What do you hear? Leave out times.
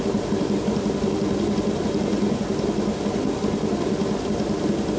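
Fidget spinner lying flat on a wooden tabletop and spinning on its bearing, a steady whirring hum with a fast flutter.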